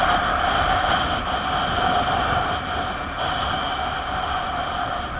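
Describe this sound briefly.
Wind rushing over a camera microphone in paraglider flight, with a faint steady whistle underneath.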